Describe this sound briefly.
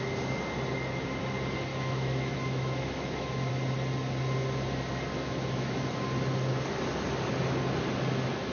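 Quadcopter drone's propellers humming steadily: a low multi-toned hum over a hiss, wavering a little in strength.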